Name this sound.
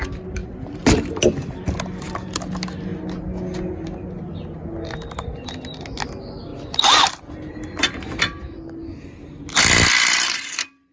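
impact driver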